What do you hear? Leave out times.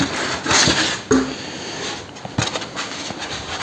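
Cardboard box packaging being unpacked by hand: a white packing insert lifted out.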